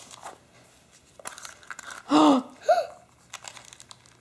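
Cellophane candy wrapper crinkling in small hands, in scattered light crackles. About halfway through there is a short voiced sound, with a second brief one just after it.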